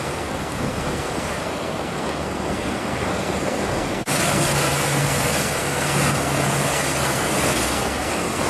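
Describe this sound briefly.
Choppy sea surf and breaking waves with wind buffeting the microphone, joined at times by the steady hum of small boats' outboard motors.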